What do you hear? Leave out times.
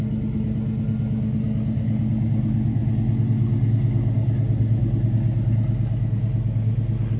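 A 1963 Chevy II Nova SS's 355 small-block V8, with long-tube headers and two Flowmaster mufflers, idling steadily with a muffled, drowned-out exhaust sound.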